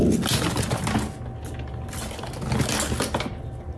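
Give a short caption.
In-shell peanuts rattling and crinkling in a steel pail as a chipmunk rummages in them.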